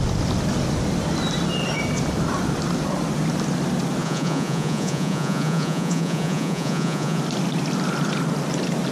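Whopper Plopper 60 topwater lure being reeled across the water surface, its spinning tail churning up a steady splashing gurgle.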